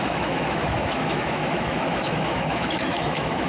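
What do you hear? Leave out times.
Steady background noise.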